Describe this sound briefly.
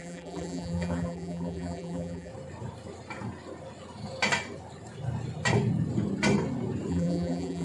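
Wooden spoon stirring and scraping onion-and-spice masala frying in oil in an aluminium pressure cooker. Four sharp knocks of the spoon against the pot.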